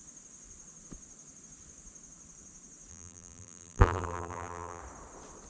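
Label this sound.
gunshot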